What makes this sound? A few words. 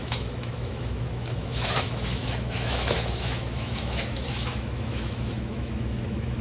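iguana claws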